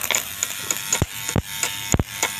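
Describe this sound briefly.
Homemade welder built from a salvaged amplifier transformer humming with a steady electrical buzz.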